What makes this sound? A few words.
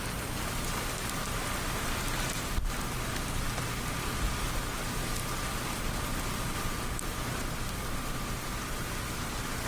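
rain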